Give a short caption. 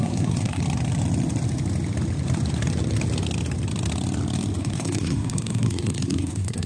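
A large group of motorcycles running at low speed and idle close by, their engines blending into one steady low drone.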